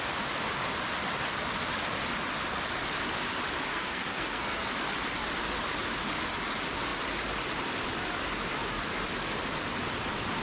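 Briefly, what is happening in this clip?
Steady rush of flowing water, an even hiss without breaks.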